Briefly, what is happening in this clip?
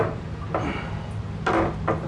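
A hand rummaging in a plastic bucket of water, feeling for a freshly cast aluminum piece. It gives several separate knocks and light splashes.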